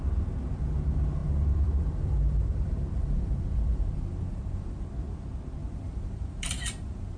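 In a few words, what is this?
drinking straw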